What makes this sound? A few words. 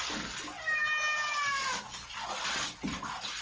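cat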